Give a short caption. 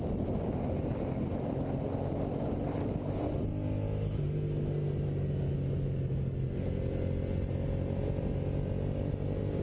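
Aprilia Caponord's V-twin engine under way at speed, heard from a camera mounted on the bike.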